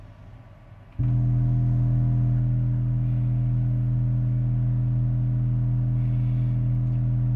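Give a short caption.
A faint low hum.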